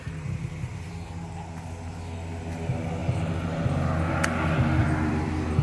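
A motor vehicle's engine running steadily and getting louder as it approaches. One sharp click sounds about two-thirds of the way in.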